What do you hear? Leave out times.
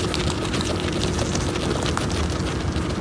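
Guinea pigs chewing and nosing through hay: faint, rapid, irregular crunching clicks.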